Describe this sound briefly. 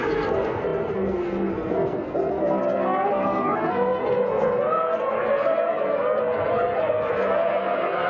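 Red Bull Racing Formula 1 car's 2.4-litre Renault V8 at high revs.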